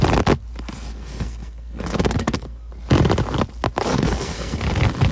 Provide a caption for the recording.
Sound effects > Vehicles
Leather Car Seat Handling
Leather seat in a Jeep Wrangler Sahara. Sound of leather chair being handled, rubbed, stretched, etc.
auto, automobile, car, chair, interior, leather, seat